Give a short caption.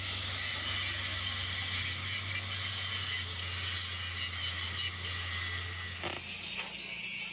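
Handheld angle grinder cutting steel.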